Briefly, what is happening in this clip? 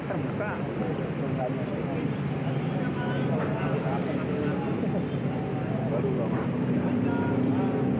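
Indistinct voices of people talking over a loud, steady rushing noise.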